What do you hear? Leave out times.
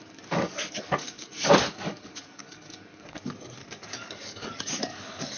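A motorcycle tyre being worked by hand onto its spoked wheel rim: scattered knocks and handling noises as the rubber and wheel are pushed and shifted.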